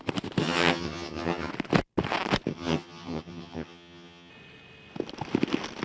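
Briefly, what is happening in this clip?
Wind buffeting and crackling on a kite-borne camcorder's built-in microphone, with rustling and knocks as the camera tumbles through grass and brush, cut by three brief total dropouts.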